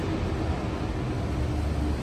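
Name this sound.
traffic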